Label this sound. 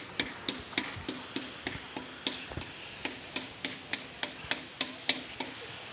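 metal strikes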